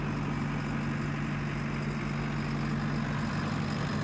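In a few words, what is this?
diesel engine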